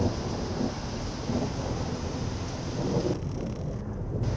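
Thunder rumbling low and continuously, with steady rain falling.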